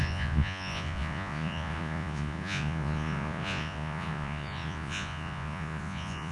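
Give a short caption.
Outdoor birds calling and chirping over a steady low rumble.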